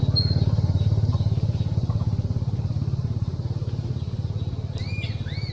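An engine running steadily, a low even rumble that eases slightly. A few short rising-and-falling chirps about four and a half seconds in.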